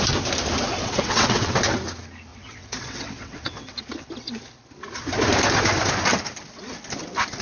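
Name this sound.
pigeon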